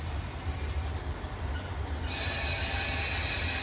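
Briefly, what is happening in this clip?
KiHa 40 diesel railcar train creeping into the station under a low rumble.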